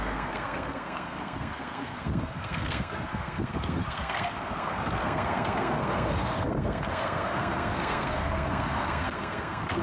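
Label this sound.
vehicle noise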